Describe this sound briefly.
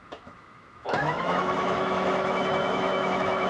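A couple of small clicks.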